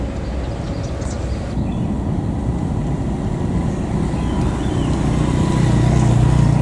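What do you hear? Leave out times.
KRL commuter electric train running past on the elevated tracks.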